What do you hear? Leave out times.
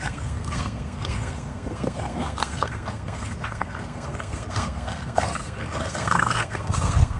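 Two English bulldogs play-wrestling on a raised fabric dog cot.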